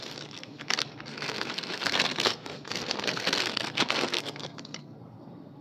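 Crinkly plastic packaging of a Happy Meal toy rustling and crackling as it is opened and handled, stopping about four and a half seconds in.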